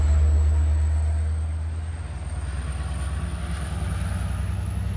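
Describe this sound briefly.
Diesel-hauled Long Island Rail Road train with a heavy low engine rumble.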